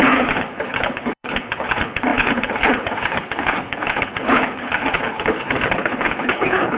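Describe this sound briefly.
Sewer inspection camera's push cable being pulled back out of the drain line and wound onto its reel, with rapid, uneven clicking and rattling throughout.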